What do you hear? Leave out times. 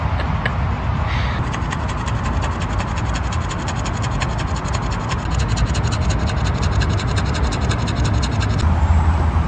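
A corgi panting fast and steadily, over a low wind rumble on the microphone.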